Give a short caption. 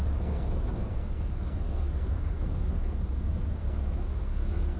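Inside a long-distance coach driving on a rain-soaked highway: a steady deep rumble of the engine and tyres, with the hiss of rain and road spray over it.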